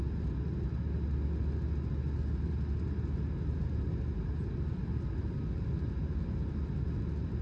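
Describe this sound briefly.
Steady low rumble of airflow and engine noise heard inside the cabin of an Airbus A220-100 in flight before landing.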